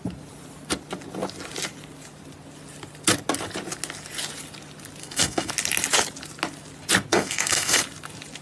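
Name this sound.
slime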